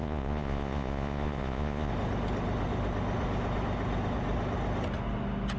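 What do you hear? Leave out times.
Heavy diesel trucks idling close by, a steady low hum mixed with road and traffic noise; the pitch of the hum shifts a few times.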